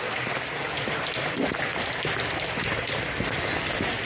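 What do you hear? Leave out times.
Steady rain on a wet street, with water running and trickling.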